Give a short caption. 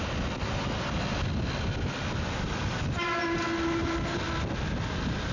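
Riding on a motorbike through city traffic: steady wind and road noise over a low engine rumble. Vehicle horns sound several times.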